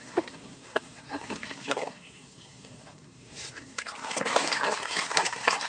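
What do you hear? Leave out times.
Water dripping and sloshing in a plastic tub as a muddy toy truck is washed by hand.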